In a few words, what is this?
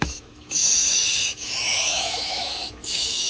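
fabric rustling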